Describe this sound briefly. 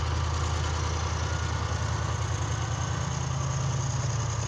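Class 35 Hymek diesel-hydraulic locomotive's Maybach V16 diesel engine running steadily.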